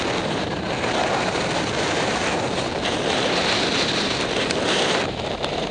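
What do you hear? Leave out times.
Wind rushing over the microphone while gliding down under a parachute canopy, a steady rush that swells and eases in gusts with a few brief lulls.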